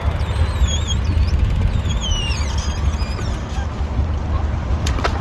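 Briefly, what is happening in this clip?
Outdoor ambience: a steady low rumble of wind and road traffic.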